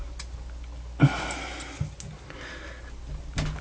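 Small clicks and a brief scraping rustle about a second in as the plastic housing and circuit board of an AUKEY SH-PA1 smart plug are handled and pushed at by hand, trying to free its terminals, which are soldered to the board and won't come through.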